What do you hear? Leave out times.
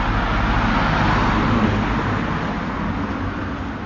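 Road traffic on a town street.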